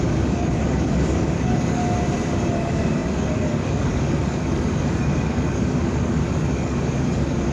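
Steady rumble of a Hong Kong double-decker tram standing still in street traffic, heard from the upper deck. A faint short whine comes about one and a half seconds in.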